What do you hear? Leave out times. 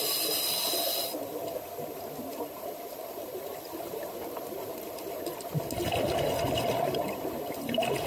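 Scuba diver breathing through a regulator underwater.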